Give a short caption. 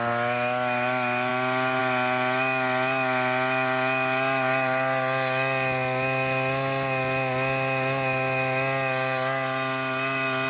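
Zenoah G240 small two-stroke engine running steadily at high speed, driving a brushless motor used as a generator under electrical load, with a governor holding its speed.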